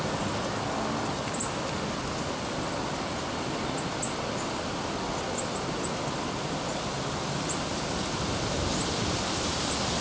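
Steady outdoor background hiss with faint, high, short bird chirps scattered through it, each sliding downward. Near the end a louder low rustling starts.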